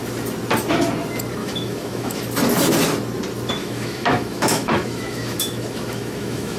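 Sparse clicks and light knocks of metal surgical instruments being handled, with three sharp clicks close together a little past the middle and a brief rustle about two and a half seconds in, over a steady low hum.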